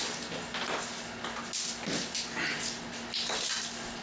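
Irregular knocks, taps and scrapes as an Onyx Collection shower wall panel is shifted against the base and pressed by hand onto its silicone against the back wall.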